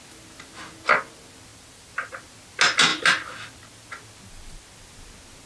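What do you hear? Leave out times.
Clicks and scrapes of a metal hand tool working on a bicycle flat pedal and crank arm as the pedal is fitted: scattered single clicks.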